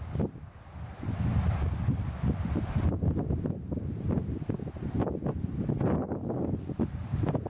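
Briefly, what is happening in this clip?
Wind buffeting the microphone: an uneven low rumble that rises and falls in gusts.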